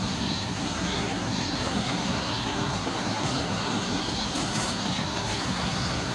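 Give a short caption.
Electric-converted Ford F-150 driving over a dirt lot: a steady rush of tyre and wind noise.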